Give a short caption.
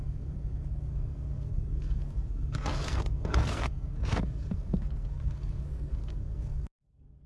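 Foil tape crinkling as it is pulled, torn and pressed onto a sheet-metal return plenum.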